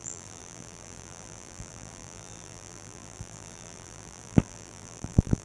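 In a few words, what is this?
insects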